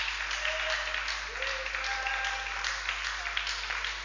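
A church congregation clapping, many irregular hand claps, with faint indistinct voices behind.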